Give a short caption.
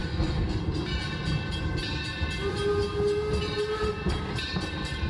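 Steam train running, the coach wheels rumbling on the rails.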